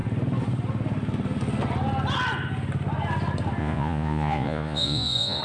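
A vehicle engine running steadily, with voices shouting across the field. A referee's whistle is blown for about a second near the end, as the engine fades.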